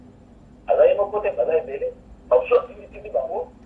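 Speech heard over a telephone line, thin and cut off in the highs, starting about a second in.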